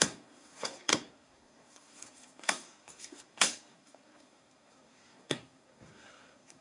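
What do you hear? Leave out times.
Tarot cards being handled and shuffled by hand.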